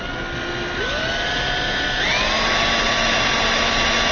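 Cordless drill with a 3/16-inch bit running and drilling through a plastic motocross fork guard. The motor whine steps up in pitch about a second in and again about two seconds in, as the drill speeds up.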